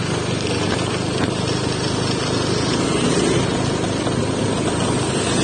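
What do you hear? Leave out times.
Yamaha Fino scooter's single-cylinder four-stroke engine running steadily while riding at cruising speed, heard from the rider's seat with a steady rush of road noise.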